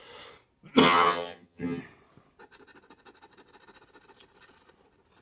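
A loud cough about half a second in, with a shorter second cough just after. Then a scratcher tool scrapes the coating off a scratch-off lottery ticket, a faint, rapid scratching.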